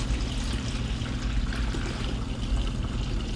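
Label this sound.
pouring liquid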